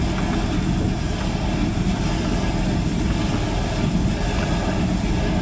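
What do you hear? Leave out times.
Engine-driven high-pressure sewer jetter running steadily and loudly while its jetting hose is worked down the drain through grease deposits.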